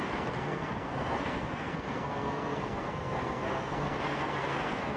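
Snowmobile engine running steadily while the sled rides over snow, with wind rushing over the microphone.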